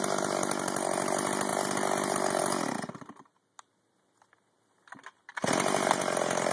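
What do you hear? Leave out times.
Stihl MS440 two-stroke chainsaw with a 30-inch bar cutting through a large log round at full throttle, its engine pitch wavering under load.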